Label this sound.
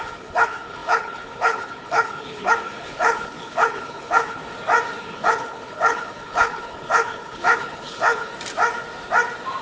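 dog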